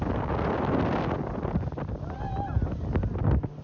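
Wind buffeting the microphone over rushing, splashing water from a motorboat under way at speed. The noise dips briefly near the end.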